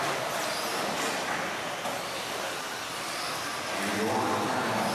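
Electric 2WD short course RC trucks racing on a dirt track: a steady din of motors and tyres, with high motor whines rising and falling as the trucks speed up and slow down.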